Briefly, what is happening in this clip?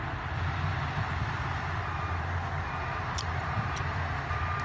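Diesel engines of Shantui DH17C2 bulldozers and dump trucks running steadily.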